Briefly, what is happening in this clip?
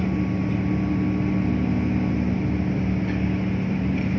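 Steady drone of the OOCL Australia container ship's engines and machinery as it passes close by: a low hum with a couple of constant tones.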